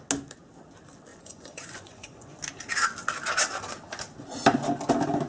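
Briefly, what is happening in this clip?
An egg cracked on the edge of a plastic mixing bowl and dropped onto minced meat.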